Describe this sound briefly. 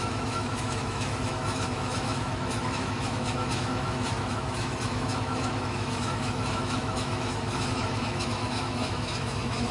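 New Holland tractor engine running steadily under load, driving a tractor-drawn forage harvester that chops standing silage corn and blows it through its spout into a trailer: a continuous machine drone with fine crackling.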